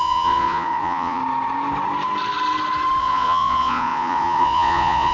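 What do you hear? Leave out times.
A car doing donuts: the spinning tyres give one continuous, slightly wavering screech.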